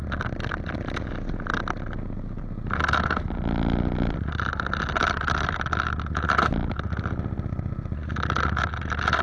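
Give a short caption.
Apollo dirt bike engine running at a steady idle, with several short bursts of throttle.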